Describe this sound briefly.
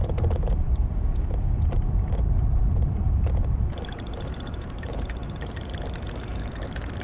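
Large carp spinning reel being cranked to wind in line.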